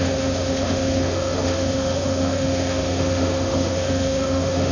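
Vacuum pump running with a steady, even hum, drawing the air out of the atmosphere exchange vessel.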